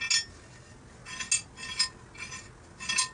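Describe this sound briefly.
Metal parts being handled, clinking and tapping against each other: about seven short, sharp, ringing clinks.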